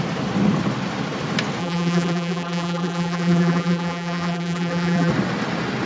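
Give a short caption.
Rain pattering on a car's windshield, heard from inside the cabin over a steady low road and engine rumble, with a few sharp ticks.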